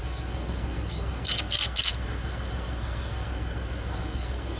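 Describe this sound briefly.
M62 diesel locomotive's two-stroke V12 engine running as it hauls a freight train, a steady low throb.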